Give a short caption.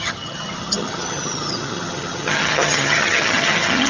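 Rice and water simmering in an open pan on a gas stove.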